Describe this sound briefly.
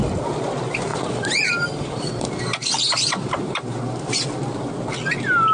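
Pet parrots calling.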